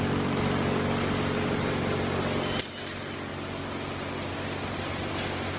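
Shrimp color-sorting machine running with a steady electric hum. A single sharp metallic click comes about three seconds in, after which the running sound is a little quieter, and two faint clicks follow later.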